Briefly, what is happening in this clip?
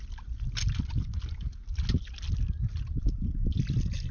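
Water being handled.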